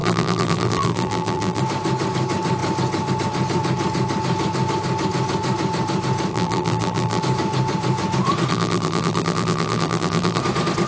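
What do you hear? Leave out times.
CNY portable computerized embroidery machine stitching a design at speed: a fast, even needle clatter over a motor whine.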